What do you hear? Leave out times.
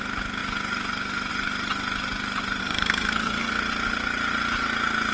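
Allis-Chalmers HB-112 garden tractor engine running steadily while the tractor drives through snow, with a steady high whine over the engine note.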